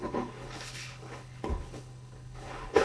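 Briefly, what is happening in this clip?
Office chair being assembled: the seat mechanism is fitted down onto the gas-lift cylinder in the five-star base and pressed into place.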